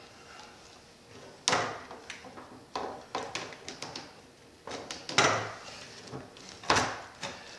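Plastic pipe fittings and copper tubing rails being handled and fitted together on a wooden surface: a series of sharp plastic and metal knocks and clacks with some scraping, the loudest about two seconds in, about five seconds in and near seven seconds.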